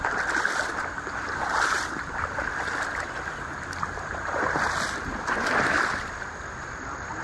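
River water splashing and sloshing in irregular surges around a man wading and hauling in a fishing net, over a steady low rumble of wind on the microphone.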